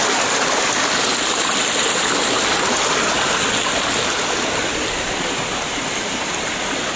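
Shallow rocky creek running over and between boulders: a steady rush of flowing water that grows slightly fainter toward the end.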